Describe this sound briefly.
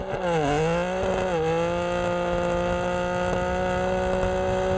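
Straight-piped BMW M3 F80's twin-turbo inline-six driving on the road, its revs climbing and falling repeatedly.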